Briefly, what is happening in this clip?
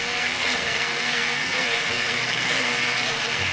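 Countertop blender motor running at high speed, puréeing soaked cashews and coconut cream into a smooth matcha cheesecake filling.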